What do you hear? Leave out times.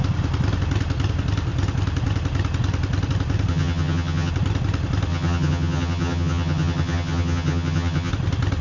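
Harley-Davidson Forty-Eight's air-cooled V-twin, fitted with an aftermarket exhaust, idling steadily at a standstill.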